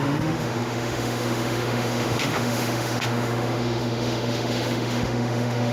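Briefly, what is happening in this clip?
A steady electric machine hum in a workshop, with scattered clicks and taps and faint voices in the background.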